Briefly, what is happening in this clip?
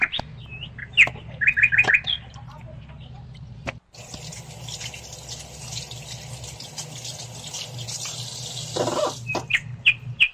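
Small birds chirping in quick clusters of short high notes, in two spells.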